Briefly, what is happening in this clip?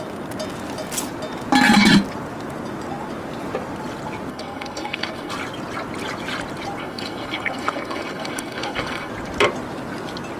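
Aluminium bowls clinking and knocking against each other.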